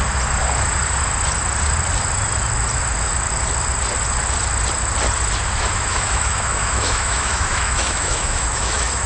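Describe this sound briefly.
Steady high-pitched chorus of insects, one unbroken tone that does not change, over a low constant rumble.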